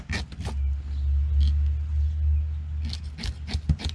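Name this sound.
fish scaler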